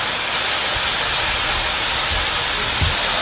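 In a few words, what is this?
frying food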